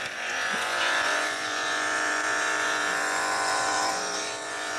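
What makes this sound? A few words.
dog clipper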